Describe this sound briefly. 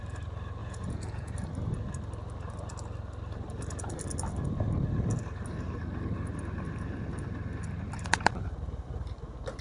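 Motorcycle running at a steady riding pace over a loose gravel road, its tyres crunching and the bike rattling.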